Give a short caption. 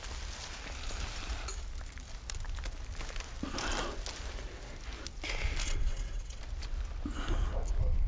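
Wire being wrapped and pulled tight around a bundle of cut twigs to bind a broom: twigs rustling and creaking, wire scraping and clinking.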